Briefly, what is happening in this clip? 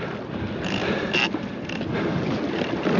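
Wind and choppy sea water splashing against a small boat's hull, with several short, sharper splashes.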